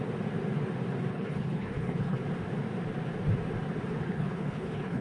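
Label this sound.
background noise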